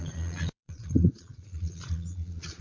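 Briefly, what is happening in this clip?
Wind rumbling on a handheld microphone, with footsteps crunching on a gravel path.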